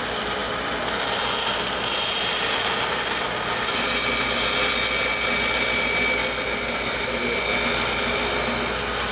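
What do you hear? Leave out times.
Bandsaw running and cutting a circle from a wooden board as the board is turned on a pivot-pin jig: a steady motor hum under the blade's sawing noise.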